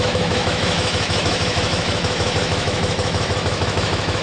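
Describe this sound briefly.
Excavator-mounted hydraulic breaker hammering rapidly on the floor.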